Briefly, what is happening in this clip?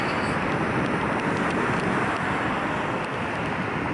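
Union Pacific double-stack intermodal train's loaded well cars rolling along the main line: a steady rush of wheel-on-rail noise.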